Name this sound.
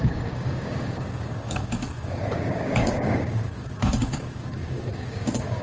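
computer mouse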